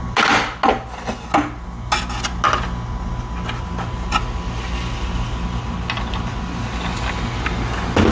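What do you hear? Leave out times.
Plastic car trim panel being pried off by hand: a run of sharp clicks and snaps as its push clips pop loose.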